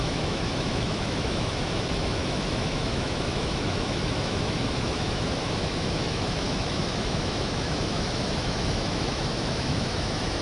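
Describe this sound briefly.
Steady, even rushing noise of falling water.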